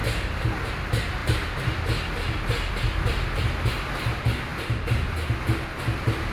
Beitou District, Taipei - Traditional temple festivals
Traditional temple festivals, Firework, Binaural recordings, Sony PCM D50 + Soundman OKM II
Taipei City, Taiwan, 20 October 2013